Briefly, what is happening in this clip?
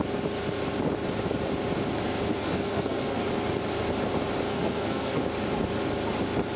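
Motorboat engine running steadily under way while towing a parasail, a constant drone, with wind buffeting the microphone.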